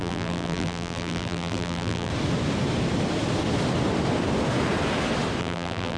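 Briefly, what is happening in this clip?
Big ocean waves crashing as surf, with a steady wash between them.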